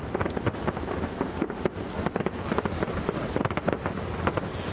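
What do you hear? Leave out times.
Aerial fireworks display.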